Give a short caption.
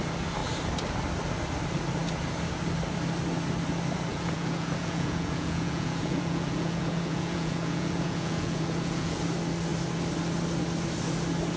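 Boat's outboard motor running steadily under way, a constant hum with water and wind noise.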